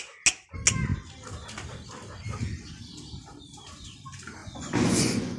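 A shaker beat of quick, even strikes, about four a second, stops about half a second in. Then comes a low barn ambience with faint chicken sounds, and a brief louder rustle near the end.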